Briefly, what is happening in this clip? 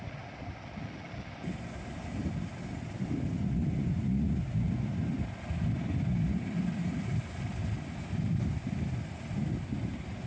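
A De Havilland Canada Dash 8-400 (Q400) taxiing, its two Pratt & Whitney PW150A turboprops running with a low propeller drone.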